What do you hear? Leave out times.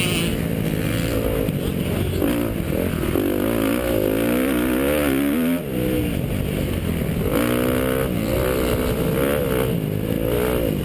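KTM SX-F four-stroke motocross bike's engine, heard from a camera mounted on the bike, revving up and down over and over as it is raced around the track. There are short dips where the throttle is chopped, and wind and track noise run beneath it.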